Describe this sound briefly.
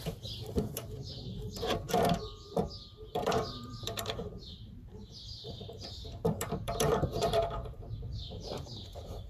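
Irregular sharp metal clicks and knocks as the mounting bolt is worked into the lower mount of a Yamaha Jog scooter's rear shock absorber; one clink rings briefly. Birds chirp throughout.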